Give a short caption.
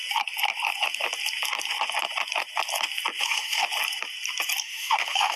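Wet chalk being bitten and chewed right at a clip-on microphone: a dense, continuous moist crunching and crackling with no pauses.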